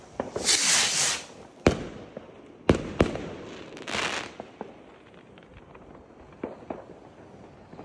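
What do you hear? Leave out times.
Funke/Argento 38 mm shell rockets launching one after another from a rack, three hissing whooshes, with sharp bangs of shells bursting overhead between them.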